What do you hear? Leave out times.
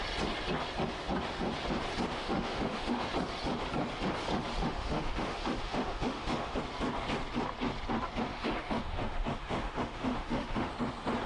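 Steam train led by Maunsell S15 4-6-0 no. 847, running with a steady rush of steam and motion noise.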